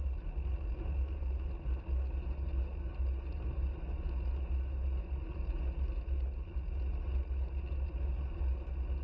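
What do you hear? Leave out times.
Steady, heavy wind rumble on a handlebar-mounted camera's microphone as a road bike rides along at speed, mixed with tyre and road noise.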